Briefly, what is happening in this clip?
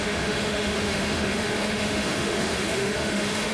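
Covered hopper cars of a freight grain train rolling steadily past: a continuous rumble of steel wheels on rail with a steady low hum.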